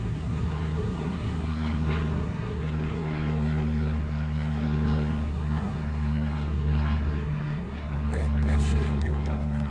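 A steady low mechanical hum made of several held low tones, with the lowest tone swelling louder about three seconds in and again near the end.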